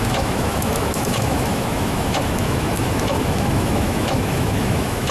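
Wall clock ticking, about once a second, over a steady low background rumble.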